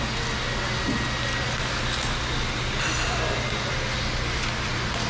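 Plastic vapour-barrier sheet on a Honda Civic's rear door crinkling and tearing in scattered small crackles as it is cut with a blade and peeled off its sticky sealant. Under it runs a steady low hum.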